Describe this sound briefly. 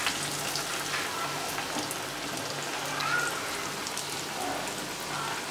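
Murunga keerai rotti (rice-flour flatbread with drumstick leaves) deep-frying in hot oil in a kadai: a steady crackling sizzle of oil bubbling around the dough.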